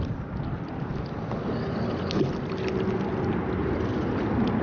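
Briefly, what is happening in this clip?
A baited line cast out with a rod and reel.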